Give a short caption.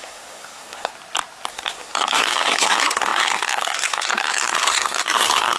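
Clear plastic packaging bag crinkling loudly as it is handled and opened, after a few light clicks and taps.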